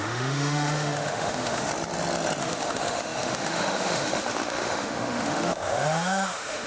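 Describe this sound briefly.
Two-stroke chainsaw revving up and back down several times.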